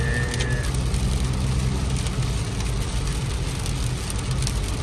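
Steady low road and engine rumble inside a moving car's cabin, with rain hitting the windshield. A short high tone sounds during the first second.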